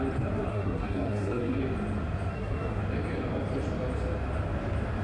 Berlin, Hobrecht- / Bürknerstr. - european championship, street ambience
street ambience in front of pub, during the european soccer championship
Berlin, Germany